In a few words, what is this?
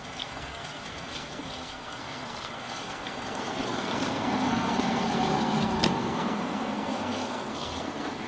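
car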